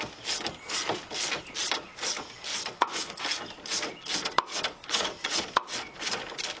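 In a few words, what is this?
ratchet wrench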